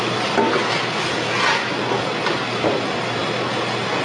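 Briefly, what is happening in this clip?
Industrial oil press running: a steady mechanical noise with a few short squeaks and knocks through it.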